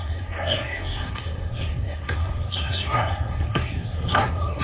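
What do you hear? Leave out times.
Chickens clucking in many short, falling calls.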